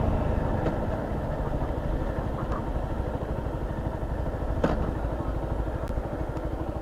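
A 125cc motorcycle engine idling with an even low pulse. A few faint clicks sound over it, the clearest about five seconds in.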